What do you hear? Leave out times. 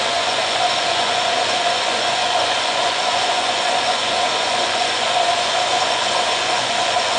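AEG Lavamat 86760 front-loading washing machine taking in water: a steady rushing hiss of water through the inlet valve, with a faint steady whine in it. It starts suddenly as the valve opens while the drum stands still.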